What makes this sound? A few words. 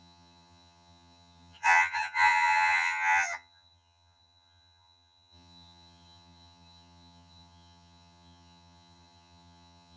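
rooster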